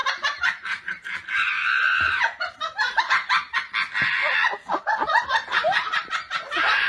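Laughter: quick, high-pitched giggling in rapid repeated bursts.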